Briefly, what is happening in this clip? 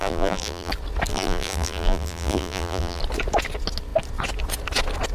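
Close-up eating sounds: a person chewing mouthfuls of soft cream cake, with many small irregular mouth clicks.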